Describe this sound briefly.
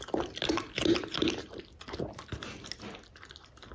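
Dog crunching dry kibble from a bowl.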